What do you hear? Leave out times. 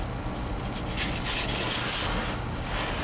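Foam block sliding and rubbing on a base board against the tip of a Sharpie marker as a line is drawn around it, in several short scratchy strokes.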